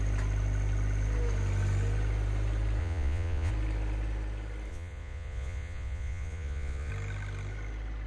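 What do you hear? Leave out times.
John Deere 2025R compact tractor's three-cylinder diesel engine running steadily.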